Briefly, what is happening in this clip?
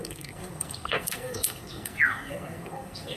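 Water sloshing in a steel bowl as hands rinse cut lote fish (Bombay duck).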